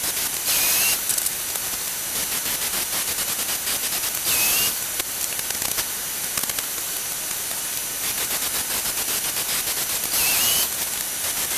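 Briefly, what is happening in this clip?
A steady hiss throughout.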